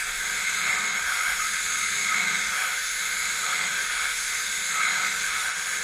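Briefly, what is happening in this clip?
High-pressure water jet from a pressure-washer lance blasting moss off roof tiles.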